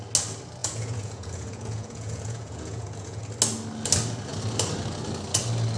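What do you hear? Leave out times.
Two Beyblade Burst spinning tops whirring in a plastic stadium, a steady low hum.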